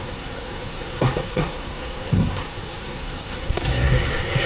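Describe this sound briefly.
A few faint, sharp computer mouse clicks, spaced irregularly, in a quiet small room.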